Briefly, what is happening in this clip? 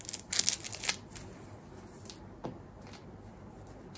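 Hands handling a plush fabric snuffle toy, folding the cloth pieces around hidden treats.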